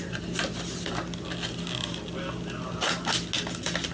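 Plastic packaging of a saliva collection tube being torn open and handled: faint crinkling and clicking, with a few sharper crackles about three seconds in.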